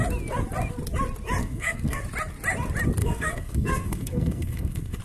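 Pony cart rolling along a dirt road: a steady rumble under short, high squeaky sounds that repeat about three times a second.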